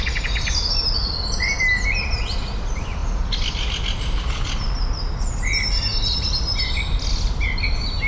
08:30 Berlin, Königsheide, Teich
(remote microphone: AOM 5024HDR/ IQAudio/ RasPi Zero/ 4G modem)